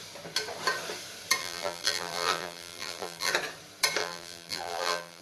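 A metal spoon stirring a wet vegetable-and-milk masala in an aluminium pressure cooker, scraping and clinking against the pot about twice a second.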